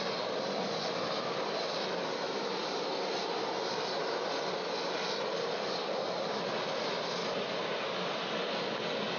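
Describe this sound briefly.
Embraer KC-390's twin turbofan engines.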